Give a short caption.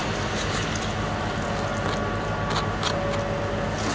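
A fillet knife cutting along a monkfish tail on a plastic cutting board: a few faint clicks and ticks of the blade over a steady low hum.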